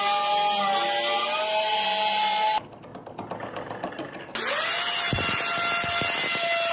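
Electric plunge router running with a steady whine as it cuts wood. About two and a half seconds in, it cuts abruptly to a much quieter stretch of faint scraping and ticks from a hand chisel paring a groove. Near the middle, the router spins up again and runs steadily, with several sharp knocks as the bit cuts a notch.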